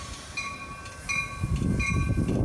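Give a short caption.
Metra bilevel commuter train pulling into the station and passing close by.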